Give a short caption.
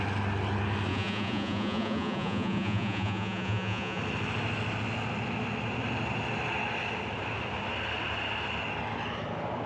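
TCDD DE22000-class diesel-electric locomotive approaching and passing with a passenger train.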